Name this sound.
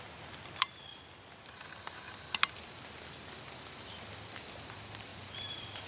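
forest ambience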